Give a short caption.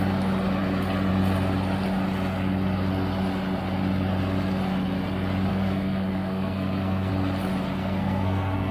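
John Deere LX172 lawn tractor's engine running steadily under load while mowing.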